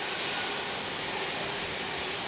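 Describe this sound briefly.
Container freight train rolling past at steady speed: a continuous, even noise of its wagons going by.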